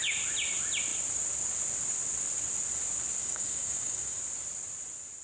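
A northern cardinal singing a quick run of downslurred whistles, about four or five a second, that ends about half a second in, over a steady high-pitched drone of insects such as crickets that fades out at the end.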